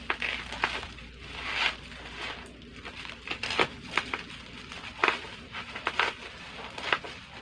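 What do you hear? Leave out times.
Plastic bubble wrap crinkling as it is cut open with scissors and handled, in a string of irregular sharp crackles and rustles.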